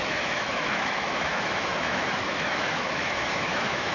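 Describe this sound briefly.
A 15-car London Northwestern Railway Class 730 electric multiple unit (three Aventra units coupled) passing through a station without stopping.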